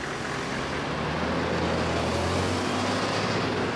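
Double-decker bus driving past close by in street traffic, its engine rumble and road noise swelling and then fading.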